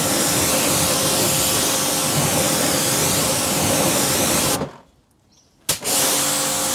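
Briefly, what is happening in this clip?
Pressure washer running, its jet hissing onto a car wheel to rinse off snow foam, with the steady hum of the pump motor underneath.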